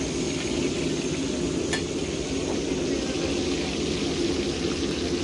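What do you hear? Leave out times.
Hilsa fish pieces deep-frying in a wide pan of hot oil: a steady sizzle over a constant low rumble.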